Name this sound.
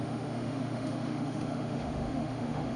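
machine hum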